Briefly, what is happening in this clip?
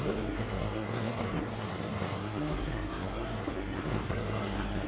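A helicopter's rotor and turbine engine running close by: a loud, steady din with a low drone underneath.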